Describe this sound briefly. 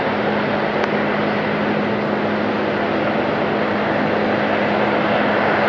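Airbus A330-243 airliner on its landing roll, its Rolls-Royce Trent 772B jet engines in reverse thrust as it slows. It makes a steady rushing roar with a steady low hum underneath.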